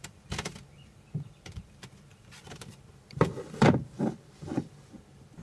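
Someone moving about a small room: scattered light knocks and clicks of handling things, with a cluster of louder knocks about three and a half seconds in.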